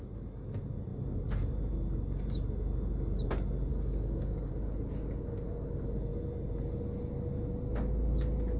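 Inside a car's cabin: steady low rumble of the engine and tyres as the car rolls slowly along a wet road, with a few scattered sharp ticks. A faint thin hum joins about a third of the way in.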